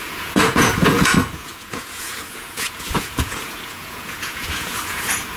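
Light knocks and clinks of small metal parts being handled: a sharp click at the start, a quick cluster of knocks about half a second in, then a few scattered fainter clicks.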